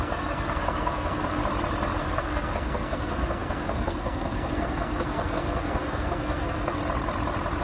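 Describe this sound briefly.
Heavy truck diesel engine idling steadily.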